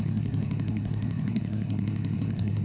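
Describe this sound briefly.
Old pickup truck's engine just after a cold start, heard at its side-exit tailpipe.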